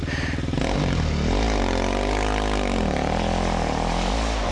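Enduro motorcycle engine running close by, settled low at first, then revved up about one and a half seconds in and held high. It eases off, then blips up once more near the end.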